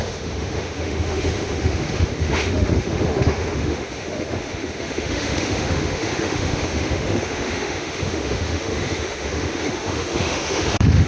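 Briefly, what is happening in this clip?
Wind buffeting the microphone over ocean surf washing against rocks, a steady, rumbling noise that rises and falls.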